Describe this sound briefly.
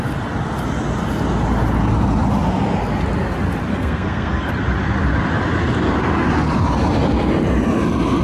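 Road traffic noise: a steady rumble of motor vehicles that swells and eases a few times.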